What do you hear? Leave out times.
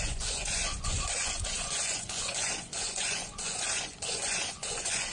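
Hand milking a cow: squirts of milk hitting the frothy milk in a steel pot in a steady, quick rhythm, with a few low rumbles along the way.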